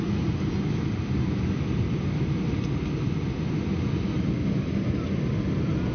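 Steady low roar of engine and airflow noise heard inside the passenger cabin of a Boeing 747-400 as it descends to land.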